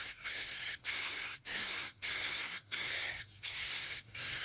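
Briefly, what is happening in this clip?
Recorded swiftlet lure call.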